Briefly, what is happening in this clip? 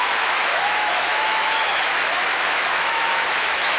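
Large concert audience applauding steadily, with scattered cheers and whistles rising over the clapping now and then.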